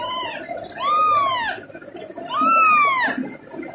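A young kitten mewing three times, each mew rising and then falling in pitch. The first mew is fainter, and the next two come about a second and a half apart.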